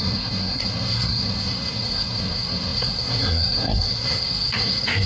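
Crickets trilling faintly and steadily in near quiet, with a few soft knocks in the last couple of seconds.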